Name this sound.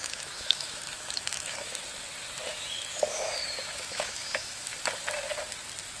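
frying food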